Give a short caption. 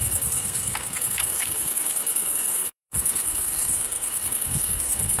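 Crickets chirring steadily in the background, with the close-up smacking and chewing of two hedgehogs eating wet pet food from a dish.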